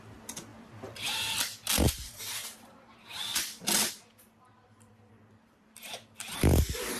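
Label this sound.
power tool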